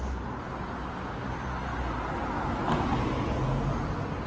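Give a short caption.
City street traffic.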